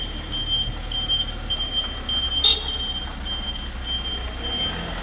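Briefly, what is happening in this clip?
Vehicle engine running at idle with a low rumble, over a thin, high, rapidly pulsing tone.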